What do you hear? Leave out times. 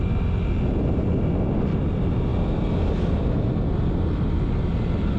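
Motorcycle engine running at cruising speed, with steady wind rush over the microphone.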